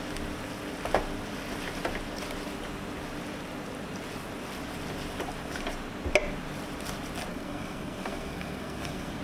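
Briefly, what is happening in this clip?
Water spinach, tempeh and egg sizzling in a hot wok as they are stir-fried with a slotted metal turner.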